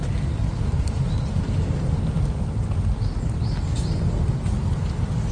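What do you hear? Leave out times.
Outdoor ambience.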